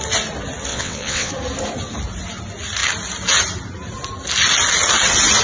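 Rustling and brushing of a sequinned saree being handled by hand: a few short swishes, then a longer, louder stretch of rustling near the end.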